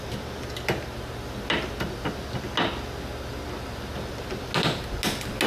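Small metallic clicks of a U-joint bearing-cap retaining clip being worked into its groove in the half-shaft yoke with needle-nose pliers. A few scattered clicks, then a quick cluster of sharper clicks about five seconds in.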